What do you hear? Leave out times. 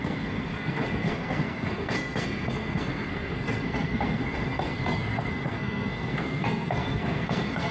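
Passenger train running at speed, heard from an open coach window: a steady rumble with wheels clicking over rail joints and rushing air.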